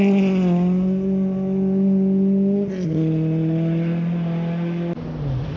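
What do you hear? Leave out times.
Rally cars at full throttle on a gravel stage, several passing one after another, their engines revving hard with the pitch dropping and climbing again through the corner.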